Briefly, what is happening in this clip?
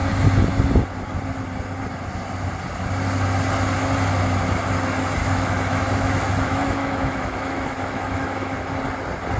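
New Holland E305 crawler excavator running, its diesel engine and hydraulics working steadily, with the engine note changing under load a few times.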